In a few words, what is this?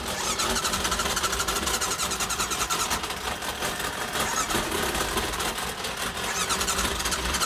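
boat engine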